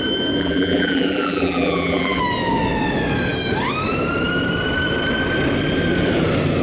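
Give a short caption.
Ambulance siren on a slow wail.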